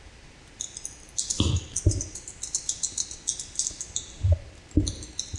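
Typing on a computer keyboard: after about a second of quiet, a quick, uneven run of faint key clicks with a few heavier keystrokes among them.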